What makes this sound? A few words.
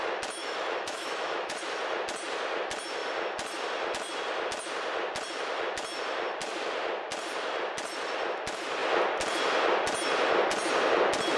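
rifle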